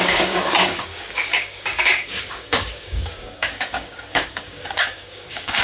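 A cardboard cake-mix box being opened and its contents handled: scattered rustles, light knocks and clatter, with a longer rustle near the end.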